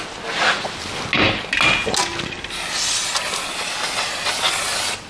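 A few sharp metal knocks and clinks, then an aerosol cleaner can spraying onto a clutch pressure plate in a steady hiss for about two and a half seconds that stops suddenly just before the end, cleaning oil off the clutch surfaces.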